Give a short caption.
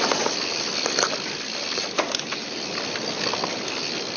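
Mountain bike rolling fast down a dirt singletrack: steady tyre noise on the dirt, with the bike rattling and clacking sharply over roots and bumps many times along the way.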